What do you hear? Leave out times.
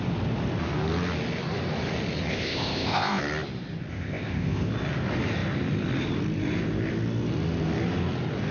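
Several small four-stroke pit bike engines racing around a dirt track, revving up and down in overlapping waves as riders accelerate out of turns and over jumps. The engines echo in a large indoor hall.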